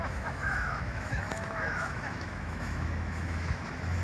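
Two short, harsh bird calls, about a second and two seconds in, over a steady low outdoor rumble.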